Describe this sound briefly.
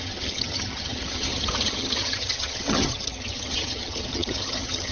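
Water trickling and pouring steadily, with four sharp knocks spread through it.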